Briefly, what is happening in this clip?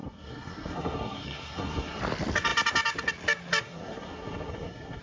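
Heavy truck's diesel engine labouring up a steep grade, its steady drone growing louder as it comes closer.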